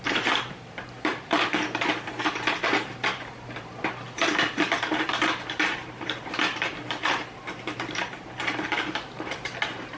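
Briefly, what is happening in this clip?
Irregular rustling and brushing of hair and a knit sweater as hands gather the hair into a ponytail, over a steady low hum.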